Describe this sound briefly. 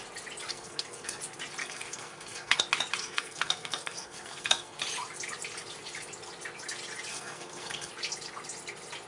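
Tap water running in a stream and splashing onto a wooden cutting board while a salted fish head piece is rinsed and scraped with a small blade, with many small splashes and clicks.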